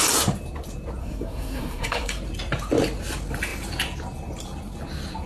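A person loudly slurping a mouthful of noodles for about half a second, followed by a few short wet clicks and smacks of eating about a second apart.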